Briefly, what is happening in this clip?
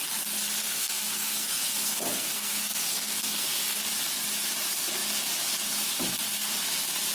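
Sliced top shell sea snail and mushrooms sizzling in a small iron wok over a gas flame as they are stir-fried with chopsticks. The sizzle swells briefly a few times as the food is turned, with a few sharp clicks in between.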